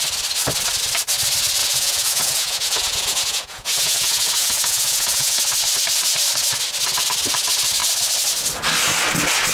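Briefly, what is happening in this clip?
Drywall pole sander scrubbing over dried all-purpose joint compound on a drywall patch: a steady rasping hiss.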